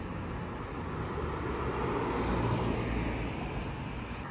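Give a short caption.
A car driving past close by.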